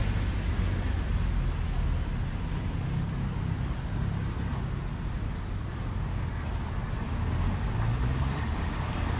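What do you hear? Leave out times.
City street traffic: motor vehicles running past with a steady low rumble.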